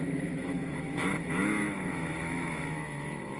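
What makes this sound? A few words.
motocross bike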